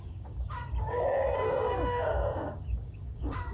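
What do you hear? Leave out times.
A crowd of newly hatched Pekin ducklings peeping continuously over a steady low rumble.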